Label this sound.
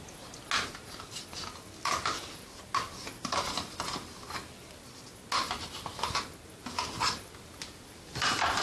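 spoon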